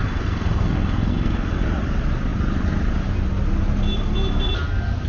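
Street traffic: a steady low rumble of engines going past, with a few short faint higher tones about four seconds in.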